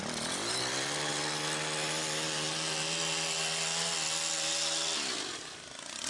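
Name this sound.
string trimmer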